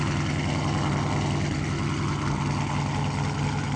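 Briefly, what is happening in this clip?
Cammed Dodge Challenger Scat Pack's 6.4-litre (392) HEMI V8 idling, loud and steady, with the pulsing, uneven idle that an aftermarket camshaft gives.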